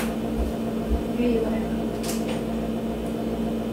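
A refrigerator humming steadily in a small kitchen, with a soft click just after the start and a faint short sound about one and a half seconds in.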